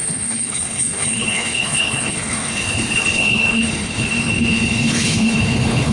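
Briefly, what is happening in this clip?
Double-stack container train rolling past, its cars' steel wheels on the rails making a steady rumble, with thin high-pitched wheel squeal coming and going over it.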